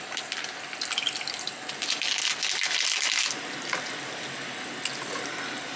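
A short crackly splash of liquid being poured, lasting about a second and a half about two seconds in, with a few faint ticks before and after.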